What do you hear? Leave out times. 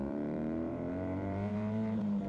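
BMW R nineT Urban G/S's air/oil-cooled boxer twin through a Unit Garage slip-on exhaust, heard right at the silencer while riding.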